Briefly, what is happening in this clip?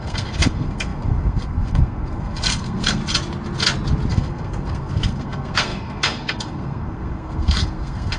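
Ground squirrel feeding on walnuts and sunflower seeds from a plate close to the microphone: irregular sharp clicks and crunches of its eating, some louder than others, over a low steady rumble.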